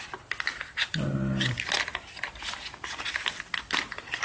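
Rustling and sharp clicks of a coiled USB cable being pulled out of a phone box's cardboard accessory tray, with a short low hum about a second in.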